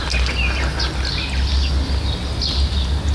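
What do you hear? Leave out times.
Small birds chirping on and off in short, high, falling notes over a steady low rumble.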